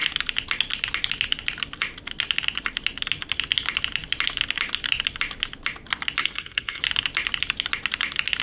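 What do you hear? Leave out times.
Fast, continuous typing on a GHS.RAR custom mechanical keyboard with a full aluminium plate, GMK keycaps and lubed, broken-in Cherry Hyperglide MX Black linear switches. Keystrokes run together with a few brief pauses.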